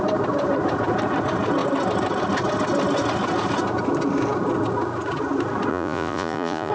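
Fast, rattly hand scraping and scrubbing of carbon deposits inside an engine's intake port, a quick run of small scratches and clicks.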